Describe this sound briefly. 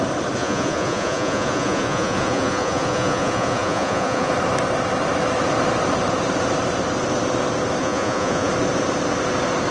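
Semi-truck diesel engines idling: a steady drone with a thin high whine held over it.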